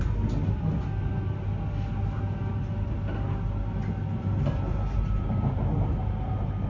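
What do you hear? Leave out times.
In-car running sound of an E3-2000 series Shinkansen: a steady low rumble of the train rolling on the rails, overlaid by the whine of its Hitachi IGBT VVVF inverter and traction motors. The whine is several thin tones that glide slowly down in pitch.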